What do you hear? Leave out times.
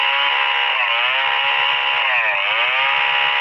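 A STIHL 070 two-stroke chainsaw rips lengthwise through a hardwood Merbau log at high revs. Its pitch sags and climbs back several times as the bar bogs down under load in the cut and recovers.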